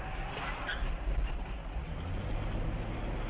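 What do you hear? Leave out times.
Car driving on a road: steady low rumble of engine and tyres.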